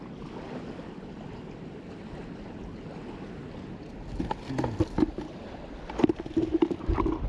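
Water washing at the shoreline with wind, steady for the first half; from about halfway in, a cluster of sharp clicks and knocks.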